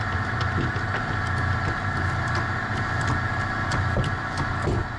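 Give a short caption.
A car jack being worked to lift the side of a 2007 Dodge Caravan.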